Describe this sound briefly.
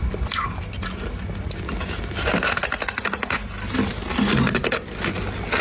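Freezer frost crunching as it is bitten and chewed, in irregular crisp crunches and scrapes.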